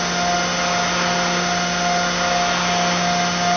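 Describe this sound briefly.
Electric motor of a stationary woodworking machine running steadily with a mechanical hum and whine.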